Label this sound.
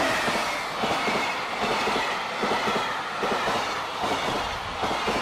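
freight train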